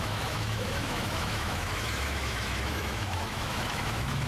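Early-1950s Chevrolet panel truck's inline-six engine running at low speed as the truck rolls slowly, its low engine note dropping and rising, over a steady hiss of rain.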